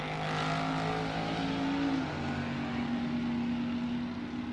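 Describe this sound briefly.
Drag-racing cars at the starting line, a black Pontiac Firebird among them, their engines running with a choppy, pulsing note.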